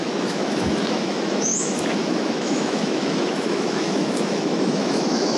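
Steady rushing coastal ambience of sea surf and wind, with a few faint high-pitched chirps.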